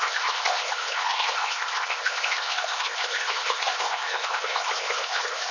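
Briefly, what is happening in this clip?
A small creek waterfall trickling and splashing down over tree roots: a steady rush of water dotted with many small splashes and drips, light and hissy with no deep rumble. Rain is falling on leaves as well.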